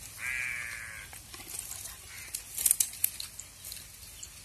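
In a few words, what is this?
animal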